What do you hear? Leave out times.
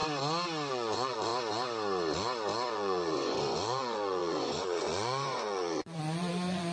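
Stihl MS 881 two-stroke chainsaw cutting through a teak log at high revs, dipping briefly and picking up again.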